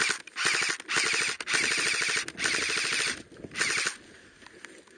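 Airsoft electric rifle firing on full auto: about six quick bursts of rapid buzzing clatter, one after another, over the first four seconds.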